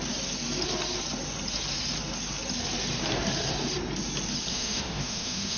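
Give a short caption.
Twin-head rotary coax wire stripping machine running.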